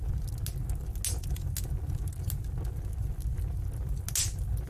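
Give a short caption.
Wood fire burning in a fireplace: a steady low rumble of flame with irregular sharp crackles and pops from the burning logs.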